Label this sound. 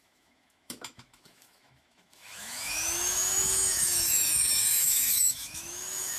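power tool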